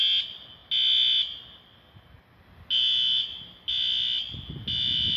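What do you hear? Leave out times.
Fire alarm sounding its three-beep evacuation pattern.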